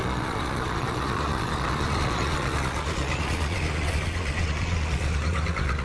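Hot rod sedan's engine running at low speed as the car rolls slowly past, a steady low exhaust note with a fast pulsing that grows more distinct in the second half.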